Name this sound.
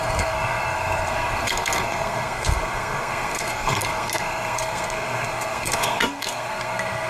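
metal parts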